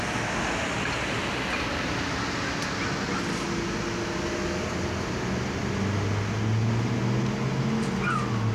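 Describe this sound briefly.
Steady outdoor traffic and parking-lot noise.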